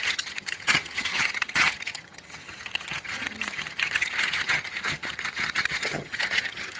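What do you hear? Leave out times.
Scissors cutting open a plastic postal mailer, the plastic bag crinkling and rustling as it is cut and handled, with scattered small clicks.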